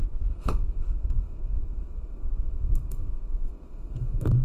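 Light clicks and taps from handling craft materials on a cutting mat: one about a second in, another about three seconds in and a short cluster near the end, over a low rumble of handling noise.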